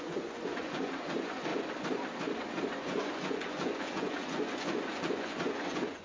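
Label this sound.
printing machine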